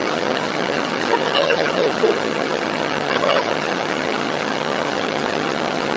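Steady rushing water noise, with faint voices breaking through around one and a half and three and a half seconds in.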